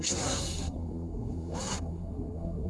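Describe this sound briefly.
A steady low rumble on the phone microphone.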